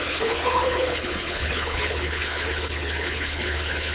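Water running steadily from a tap into a bathtub.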